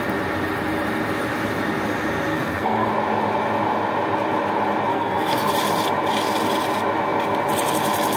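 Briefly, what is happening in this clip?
Manual metal lathe running steadily with several steady tones, a cutting tool turning a nylon bearing housing.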